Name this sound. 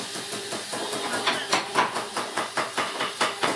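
hammer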